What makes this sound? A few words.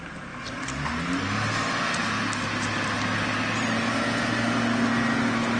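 dog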